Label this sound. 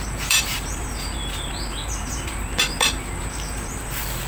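cutlery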